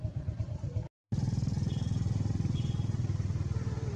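A small engine running steadily with a fast, even pulse. The sound cuts out for a split second about a second in and comes back louder.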